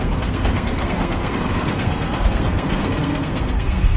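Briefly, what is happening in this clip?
Steam traction engines running as they drive past towing trailers: steady mechanical running and wheel noise.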